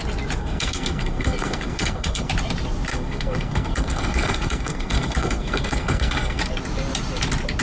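Keys being typed on a computer keyboard: a run of quick, irregular clicks.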